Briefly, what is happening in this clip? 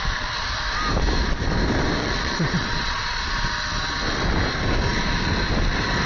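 Wind buffeting the microphone of a camera carried on the move, an irregular low rumble with a steady hiss above it.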